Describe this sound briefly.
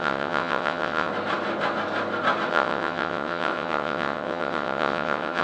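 Halloumi cheese being grated on a stainless steel box grater: a continuous run of faint, rapid rasping strokes.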